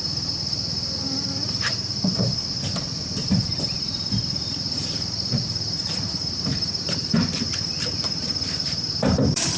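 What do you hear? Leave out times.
A steady high-pitched insect chorus, like crickets, running throughout.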